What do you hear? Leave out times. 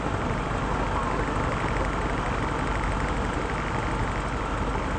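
Single-engine light aircraft's piston engine and propeller running at taxi power, a steady drone with a strong low hum.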